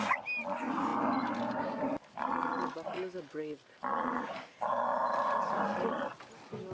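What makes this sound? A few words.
tiger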